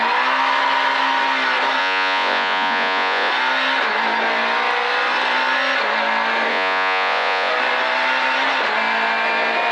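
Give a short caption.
Rally car engine at hard throttle, heard from inside the cabin, revs climbing and dropping back again and again through gear changes.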